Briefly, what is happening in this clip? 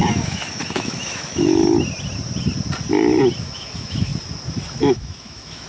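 Pig squealing in four short cries, over scuffing and rustling in leaf litter and soil.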